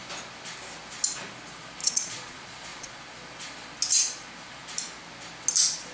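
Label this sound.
folding knife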